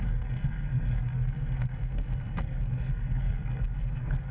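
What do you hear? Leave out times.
Rumble and wind buffeting picked up by a mountain bike's rear-facing mounted camera as the bike rolls over a gravel forest track, a steady loud noise with no letup.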